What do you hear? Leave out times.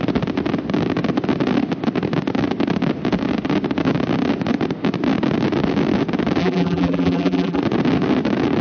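Aerial fireworks barrage: a dense, continuous rattle of shell bursts and crackling stars.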